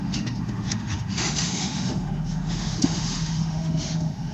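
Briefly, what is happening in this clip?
Chewing and the handling of a paper fast-food bag, heard as many small ticks and crackles, over the steady low hum of a car engine running.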